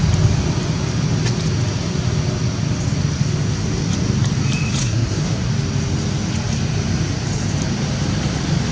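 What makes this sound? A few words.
traffic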